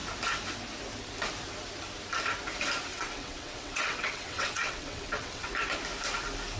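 Spoon clicking and tapping against a small bowl in irregular light clicks as capsules are stirred in water.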